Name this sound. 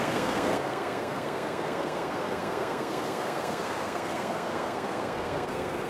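waterfall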